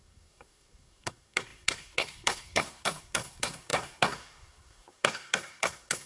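Hammer striking the wood of a cedar lawn chair: a run of about a dozen quick, even blows at roughly three a second, a pause of about a second, then six more.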